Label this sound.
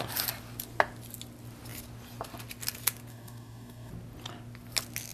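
onion skin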